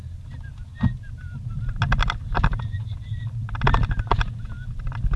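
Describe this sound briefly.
Vehicle jolting along a rough dirt road: a low rumble from the engine and tyres.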